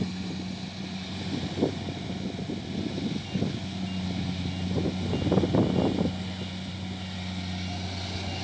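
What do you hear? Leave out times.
Kubota DC70 Plus rice combine harvester's diesel engine running steadily as the machine cuts and threshes rice, with a steady whir from the machinery. Irregular low thumps run through it as the machine works through soft, boggy mud.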